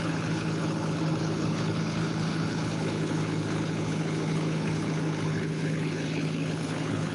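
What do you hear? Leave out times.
Fiat 640 tractor's diesel engine running as the tractor is driven.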